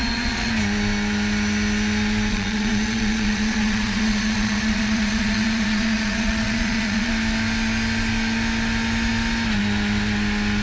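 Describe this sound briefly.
Race car engine at full throttle, heard from inside the cockpit, with road and wind noise.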